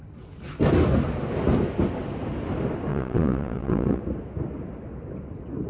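Thunder: a sharp, loud crack about half a second in, then rolling rumbles that swell a few more times and slowly die away.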